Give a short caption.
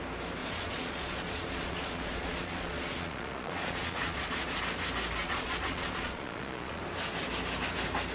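Hand sanding wood door parts with 220-grit sandpaper.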